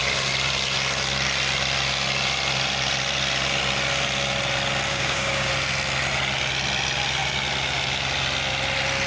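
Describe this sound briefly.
Two Massey Ferguson three-cylinder diesel tractor engines running hard and steady under heavy load: a Massey Ferguson 240 on a tow chain helps a 260 pull an overloaded trolley, enough strain to lift the 260's front wheels and make it smoke black.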